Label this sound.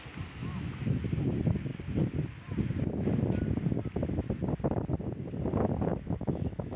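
wind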